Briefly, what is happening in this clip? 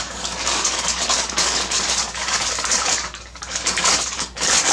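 Plastic anti-static bag and packaging crinkling as a graphics card is lifted out and unwrapped.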